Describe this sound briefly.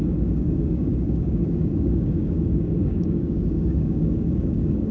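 Boeing 737 jet engines and airframe heard from inside the cabin while the airliner taxis: a steady low rumble that holds the same level throughout.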